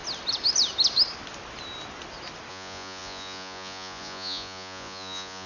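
Steady rain with birds chirping: a quick flurry of loud chirps about half a second in, then a few single short falling chirps every second or so.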